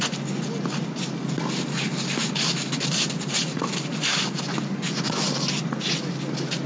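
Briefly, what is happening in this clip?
Tennis rally.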